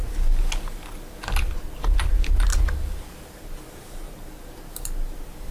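A short word typed on a computer keyboard: a dozen or so separate, sharp keystroke clicks, spaced irregularly, with a brief low rumble near the middle.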